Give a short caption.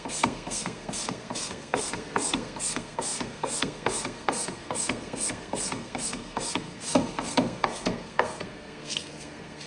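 Hand gouger shaving bagpipe reed cane: the blade carriage is pushed back and forth along its rails, and each pass makes a short scrape. The strokes start slowly.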